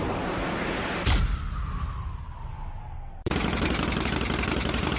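Sound-design effects from an edited video intro. A noisy rumble is cut by one sharp, loud hit about a second in, followed by a falling tone. About three seconds in, a dense, loud rattling noise starts abruptly and carries on.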